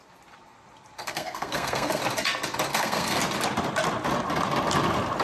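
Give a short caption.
A stream of toy balls (orange 'dragon balls') rattling through a long transparent pipe and clattering down a wooden water slide with water running in it. It starts with faint clicking.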